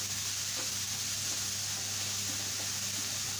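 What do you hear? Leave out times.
Grated carrot and beetroot frying in oil in a pan over low heat, a steady sizzling hiss.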